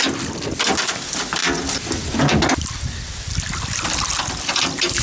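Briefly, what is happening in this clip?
River ferry sounds.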